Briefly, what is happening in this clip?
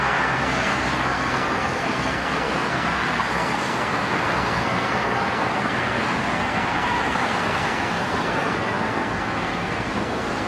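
The turboprop engines and propellers of a small twin-turboprop aircraft landing. The sound grows steadily louder as the plane comes in over the runway.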